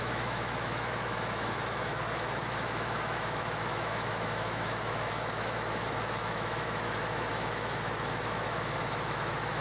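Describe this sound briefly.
Zetor Proxima 85 Power tractor's four-cylinder diesel engine running steadily under load as the tractor pulls a trailer up a dirt track.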